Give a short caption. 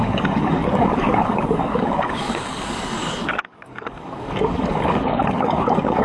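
Underwater rushing and crackling heard through a camera's waterproof housing.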